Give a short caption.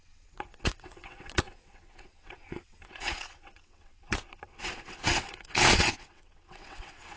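Handling noise of an action camera on a pole.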